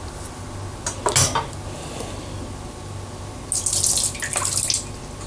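Water splashing and dripping in two short spells, with a sharp knock about a second in.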